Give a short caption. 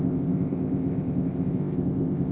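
Steady low rumble inside the cabin of an Airbus A330-200 airliner on the ground, engines running at low power with no rise in level.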